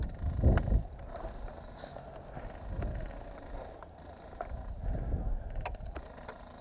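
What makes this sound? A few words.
airsoft gun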